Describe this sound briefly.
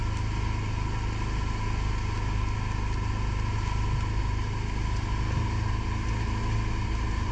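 Mercury outboard motor running steadily at speed while towing a banana boat, with the rush of water from the wake behind the boat.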